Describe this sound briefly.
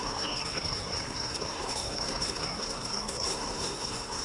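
Insects trilling steadily at one high pitch.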